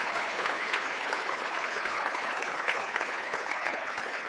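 Audience applauding: a dense, steady patter of many hands clapping, easing off slightly near the end.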